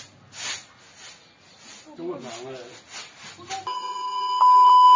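Rice grains swishing in a round winnowing tray, tossed in a steady rhythm of about two strokes a second. Near the end this gives way to a loud, steady TV test-card beep that cuts off abruptly.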